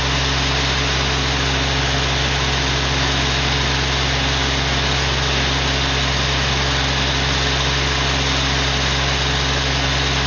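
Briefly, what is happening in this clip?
A steady low hum made of several held tones that does not change.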